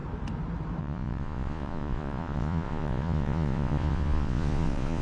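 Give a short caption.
Street traffic noise.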